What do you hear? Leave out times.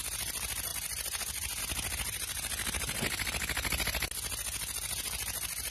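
Grasshopper stridulating: a steady, very high-pitched hissing buzz made of rapid, even pulses.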